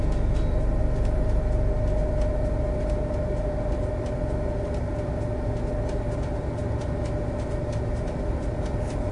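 A steady low hum with a faint held tone, and faint scattered ticks over it.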